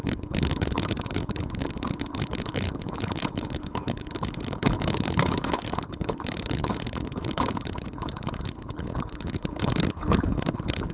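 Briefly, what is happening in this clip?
Steady rumble and wind noise of travel along a rough, cracked road, with constant rattling knocks as the camera jolts over the surface.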